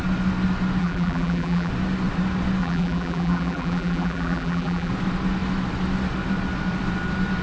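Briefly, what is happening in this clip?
Running sound inside a JR 311 series electric train, motor car KuMoHa 311-2, which has DC traction motors under field-added excitation control. The train runs at a steady speed: a steady low motor and gear hum over the rumble of wheels on rail.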